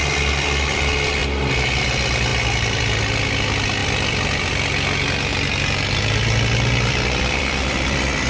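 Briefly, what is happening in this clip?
Two diesel tractor engines, an Eicher 557 and a Swaraj 855, running hard under full load as they pull against each other in a tug-of-war.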